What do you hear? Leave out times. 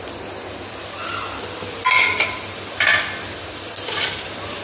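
Fennel seeds sizzling in hot oil in a small kadai as a tempering, with a faint steady hiss and scattered sharp pops and clicks as the seeds start to splutter.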